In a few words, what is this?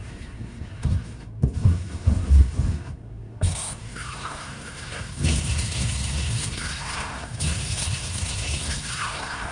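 water tap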